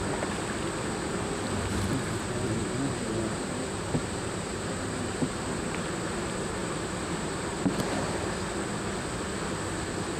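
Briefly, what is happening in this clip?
Honey bees buzzing steadily around an opened hive.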